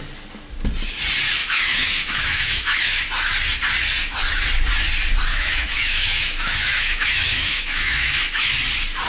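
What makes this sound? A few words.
rubbing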